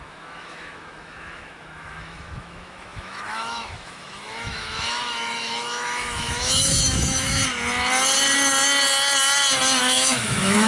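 Snowmobile engine running at high revs as the sled plows through deep powder, faint at first and growing louder as it comes closer. Its note wavers up and down with the throttle, then dips and rises quickly near the end.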